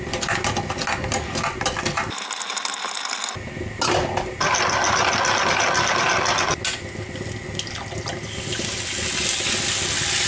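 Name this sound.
pouring batter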